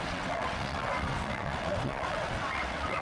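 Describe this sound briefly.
Dog barking repeatedly in short, high yips.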